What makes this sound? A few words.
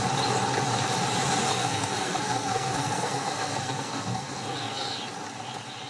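wind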